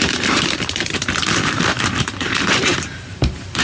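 Clear plastic zip-top bag being handled and opened: a dense run of crinkles and small sharp clicks that eases off about three seconds in, with one sharp click, then more crinkling near the end.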